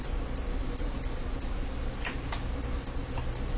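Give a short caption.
Irregular clicking of a computer mouse and keyboard over a steady low hum.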